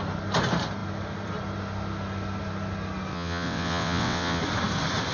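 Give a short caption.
Railroad ballast regulator working the track bed, its diesel engine running under a broad rushing hiss of ballast and dust being swept.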